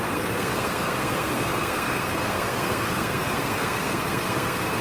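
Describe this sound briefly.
Many SD8100 water jet looms weaving polyester at about 700 rpm, making a loud, steady mechanical noise with a steady high whine on top.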